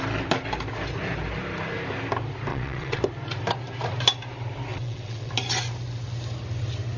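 Diced vegetables sautéing in hot oil in an enamel pot, a spatula scraping and knocking against the pot as they are stirred. A steady low hum runs underneath.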